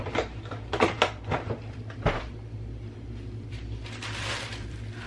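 Household items being handled in a kitchen: a run of knocks and clicks as boxes and packets are moved about, a plastic bag rustling about three and a half to four and a half seconds in, and two sharp clacks near the end.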